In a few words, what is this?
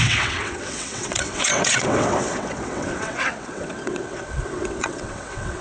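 rifle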